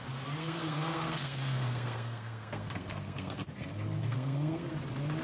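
Rallycross Supercar engines revving hard through a loose, wet corner, the pitch climbing and dropping with gear changes and throttle lifts. A run of sharp crackles comes about three seconds in, followed by a brief lift-off before the engine note climbs again.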